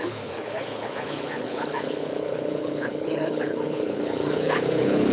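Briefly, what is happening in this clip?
Passing motor vehicles.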